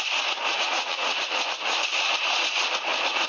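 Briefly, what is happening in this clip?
Nashik dhol troupe drumming: many large steel-shelled dhols beaten together in a fast, dense, unbroken rhythm, loud throughout.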